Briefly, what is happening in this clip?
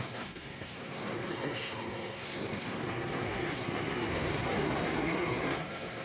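Freight train box wagons rolling past on a curve: wheel flanges squealing in thin, high tones that come and go, over a steady rumble and clatter of wheels on rail.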